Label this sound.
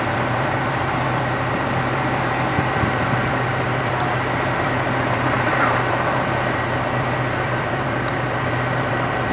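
excavator engine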